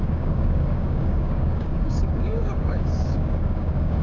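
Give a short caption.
Steady low drone of a Mercedes-Benz Atego 3030 truck's diesel engine and road noise heard from inside the cab while cruising on the highway, with a few short ticks.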